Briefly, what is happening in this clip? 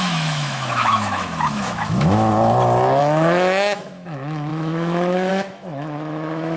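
Subaru Impreza GT rally car's flat-four engine revving hard through the gears. The pitch climbs and drops at each shift.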